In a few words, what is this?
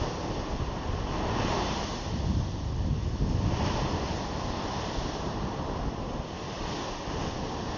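ship bow wave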